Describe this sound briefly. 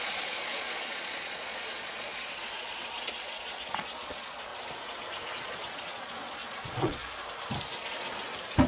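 Diced pork tenderloin frying in oil in a skillet.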